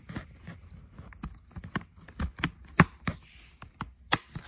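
A worn plastic clamshell video case being handled, giving an irregular string of sharp clicks and taps. The loudest clicks come about two and a half seconds in and again about four seconds in.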